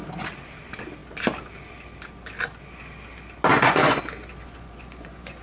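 Kitchenware being handled on a counter: a few light knocks and clicks, then a loud clatter about three and a half seconds in that lasts about half a second.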